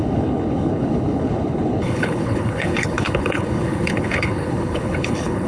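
Small canister gas stove burning steadily under a kettle for about two seconds, then a sudden change to a cluster of light clicks and taps as small coffee gear is handled by hand.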